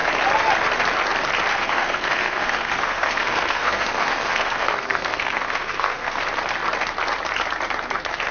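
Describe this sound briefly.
A large audience applauding steadily, a dense, even clapping that greets an announced guest.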